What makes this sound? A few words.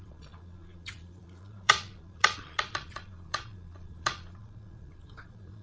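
eating shrimp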